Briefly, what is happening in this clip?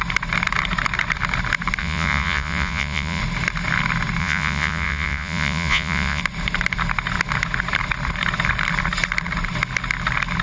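Flat-nose school bus engine running steadily under way, heard from inside the cab, with a constant clatter and rattle of the bus body.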